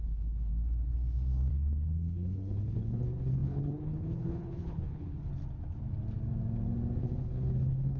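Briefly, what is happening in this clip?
Supercharged 5.4-litre V8 of a 2007 Shelby GT500, heard from inside the cabin as the car pulls away.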